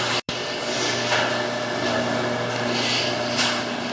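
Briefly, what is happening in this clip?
Garage door opener motor running as it raises a metal overhead garage door.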